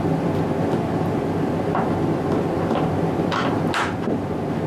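Hands working at the bolts around a washing machine's plastic outer tub: a few scattered clicks and knocks, the sharpest one about four seconds in.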